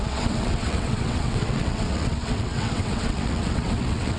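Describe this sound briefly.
Hexacopter drone's electric motors and propellers buzzing steadily, heard from the camera on board, the hum wavering a little in pitch.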